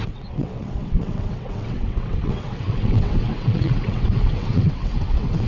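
Wind buffeting an outdoor microphone: a low, uneven rumble with no clear source on top of it.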